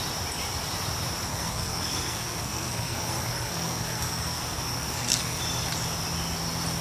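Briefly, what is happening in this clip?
Steady high-pitched insect chorus droning without a break, with a few faint knocks from a burlap-wrapped wire tree cage being handled and set in place.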